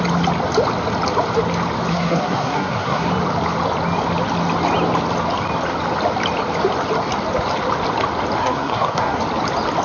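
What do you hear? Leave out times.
Steady trickling of running water from a small water feature.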